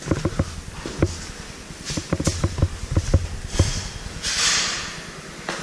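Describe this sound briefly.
Footsteps on a concrete floor in a bare corridor, a series of irregular knocks with some rustling of clothing or the handheld camera.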